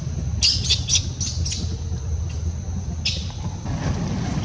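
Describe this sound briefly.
Short, high-pitched chirping animal calls.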